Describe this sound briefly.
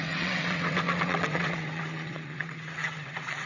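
A road vehicle passing by.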